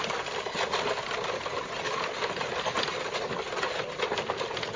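Horse-drawn wooden farm cart rolling over a gravel track, its wheels and body rattling and clattering continuously.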